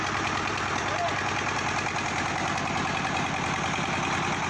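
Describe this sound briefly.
Single-cylinder diesel engine running steadily, belt-driving the mud pump and machinery of a wash-boring well-drilling rig.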